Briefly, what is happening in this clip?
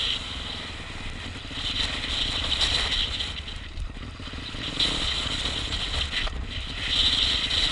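Motorcycle engine running under way, with wind rushing over a helmet-mounted camera.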